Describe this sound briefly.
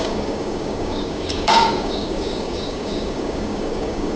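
Kitchen clatter of metal cookware.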